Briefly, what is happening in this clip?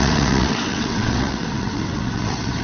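JCB 3DX backhoe loader's diesel engine working under load as the front bucket pushes dirt, its note rising and falling several times as the machine loads up and eases off.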